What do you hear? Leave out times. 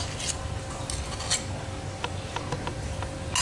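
Metal teaspoon tapping and scraping against a glass mixing bowl as thick SP cake emulsifier is worked off it: a run of light clinks.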